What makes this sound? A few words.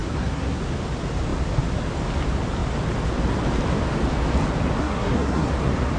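stream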